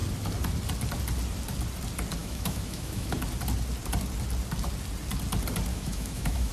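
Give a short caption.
Steady rain with a low rumble, and under it a fast, continuous patter of key clicks from typing on a Dell laptop keyboard.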